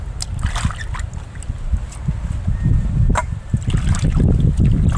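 Water sloshing and splashing in a steel plate as hands rub and wash whole pomfret fish, with a few sharp clicks against the metal.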